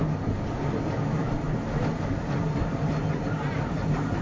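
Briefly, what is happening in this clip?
Miniature railway carriage running along the track: a steady rumble of wheels on the rails with scattered faint clicks.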